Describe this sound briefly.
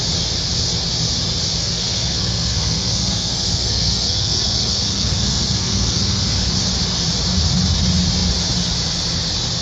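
Steady outdoor background noise: a continuous high-pitched hiss over a low, unsteady rumble.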